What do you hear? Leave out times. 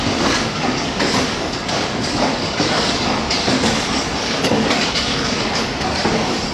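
Pakistan Railways economy-class passenger coaches rolling past as the train pulls out: a steady rumble of wheels on rail, with repeated clicks as the wheels cross the rail joints.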